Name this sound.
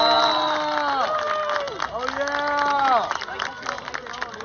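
crowd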